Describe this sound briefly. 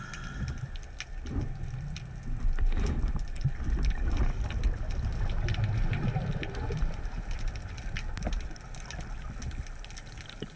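Underwater noise from a diving camera: a low rumbling wash of water movement with scattered sharp clicks and knocks.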